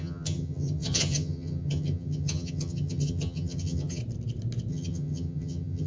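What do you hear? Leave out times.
Many small irregular clicks and scratches of a bolt being threaded finger-tight by hand into a plastic fender eliminator bracket, over a steady low hum.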